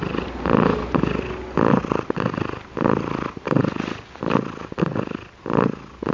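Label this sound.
cat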